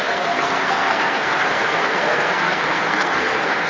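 Steady audience applause.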